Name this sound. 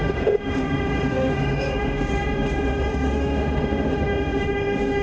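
tone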